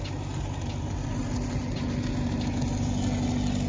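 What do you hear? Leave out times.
Stick welding the cap pass on pipe with 8010 cellulose rod: a continuous arc crackle over the steady hum of an engine-driven welder working under load, growing slightly louder.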